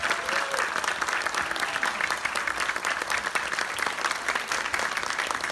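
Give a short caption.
Audience applauding with dense, steady clapping that starts abruptly.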